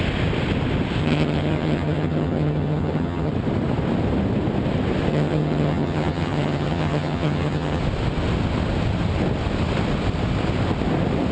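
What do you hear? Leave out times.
Steady rush of airflow over the glider-mounted camera's microphone as a hang glider flies fast and low in a wind.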